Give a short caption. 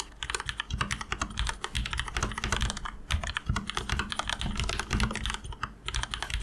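Continuous typing on a Leopold FC750R mechanical keyboard with lubed Cherry MX Red linear switches, 1.5 mm PBT keycaps and lubed plate-mounted stabilizers: a dense run of key clacks.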